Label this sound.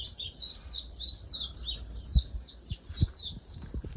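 bird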